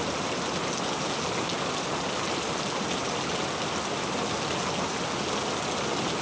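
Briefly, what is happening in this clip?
Heavy rain falling steadily: an even, unbroken hiss with many small drop ticks.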